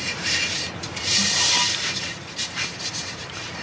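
Hands rubbing and scraping on a ceramic pot, in several short stretches, the longest about a second in.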